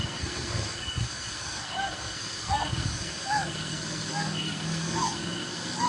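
Cengcoreng insects chirping in a faint, steady, pulsing high trill. From about one and a half seconds in, another animal adds short rising-and-falling calls, repeated roughly once a second.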